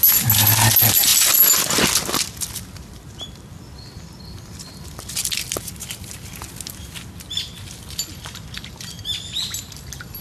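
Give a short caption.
Miniature schnauzer splashing and stepping through a shallow, leaf-covered stream.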